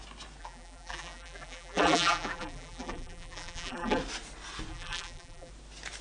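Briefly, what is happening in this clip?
A cardboard and paper album box set being handled and opened by hand: card and paper sliding and rubbing, with scattered taps and two sharp knocks.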